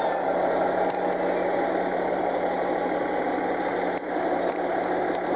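Ise Railway diesel railcar standing at the platform with its engine idling: a steady hum with a low drone. A few light clicks come about two thirds of the way through.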